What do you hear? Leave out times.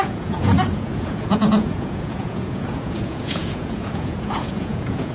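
Goats bleating softly.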